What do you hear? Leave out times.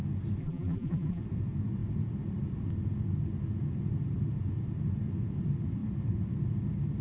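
Steady low rumble of a jet airliner heard inside the passenger cabin as it taxies slowly, engine and rolling noise at an even level throughout.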